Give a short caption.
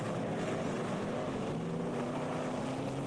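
Loud engines of several dirt-track stock cars racing together, their pitches overlapping and rising and falling as the cars accelerate and lift through the turn.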